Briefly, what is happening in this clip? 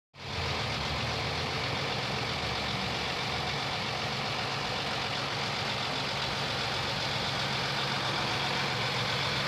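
Tractor-trailer's diesel engine idling close by, a loud, steady low hum over street noise. It grows somewhat quieter a little past the three-quarter mark.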